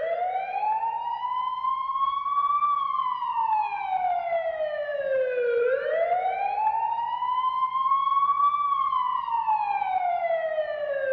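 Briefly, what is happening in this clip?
An emergency siren wailing.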